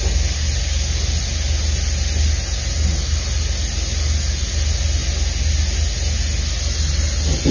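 Kitchen faucet running cold water into a stainless steel stockpot as it fills: a steady hiss.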